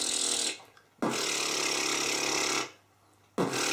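Beatboxer performing the harsh lip bass: a loose buzzing lip vibration with a hissing "shh" mixed in. Three long notes, each starting with a sharp hit.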